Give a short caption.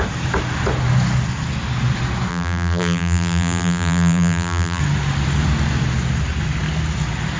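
Meat cleaver chopping roast chicken on a thick wooden chopping block.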